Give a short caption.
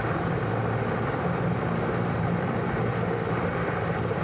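Sikorsky S-64 Skycrane firefighting helicopter hovering low, a loud steady rotor roar with a thin high turbine whine over it, while it refills its tank from a pond through its hanging snorkel hose.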